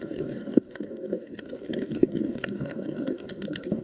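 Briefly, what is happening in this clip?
Underwater ambience picked up by a camera underwater: a steady, muffled rush of water with frequent sharp clicks and crackles.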